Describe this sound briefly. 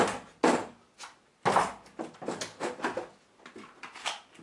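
Metal engine parts and tools being handled as a rocker assembly goes back onto a small OHV engine's cylinder head: scattered clinks and knocks with short rattling bursts.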